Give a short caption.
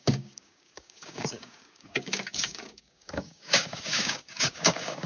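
Irregular knocks and thuds of lumber being set on cut stumps.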